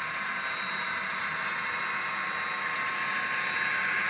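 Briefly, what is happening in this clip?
HO-scale model train running past on layout track.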